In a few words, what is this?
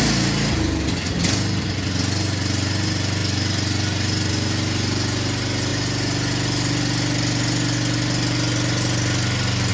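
lawn mower engine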